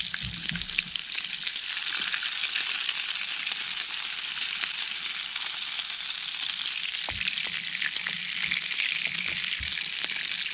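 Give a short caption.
Meat patties sizzling in a frying pan over an open wood campfire, a steady loud hiss with scattered low knocks.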